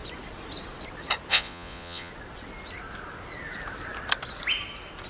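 Outdoor bush ambience: short, scattered bird chirps and whistles over a low steady hiss, with a few sharp clicks.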